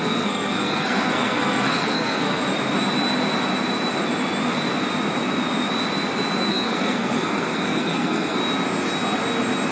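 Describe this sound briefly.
The electric motor and propeller of a 150 g depron Yak-54 indoor aerobatic model plane, running with a steady high whine as it hovers nose-up. The pitch wavers slightly up and down with the pilot's throttle corrections that hold the hover.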